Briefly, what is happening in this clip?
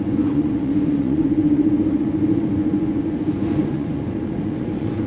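Boeing 787 jet engines spooling up during engine start, heard from the cockpit: a steady whine that rises slowly in pitch over the cabin air hum.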